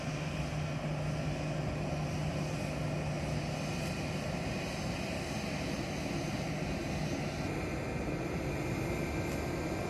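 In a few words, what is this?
jet engine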